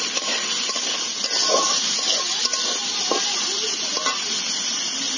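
Sliced onions, garlic and green chilies sizzling in hot oil in a metal wok, stirred with a metal spatula that scrapes against the pan a few times over a steady sizzle.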